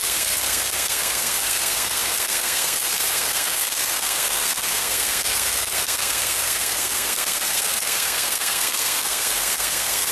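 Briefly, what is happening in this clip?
Steady hiss of falling water with a dense patter of fine drops, like rain on a water surface.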